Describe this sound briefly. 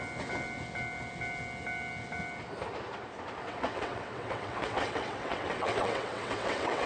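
Two-car Ryutetsu Nagareyama Line electric trains passing on the single track, wheels clattering over the rail joints.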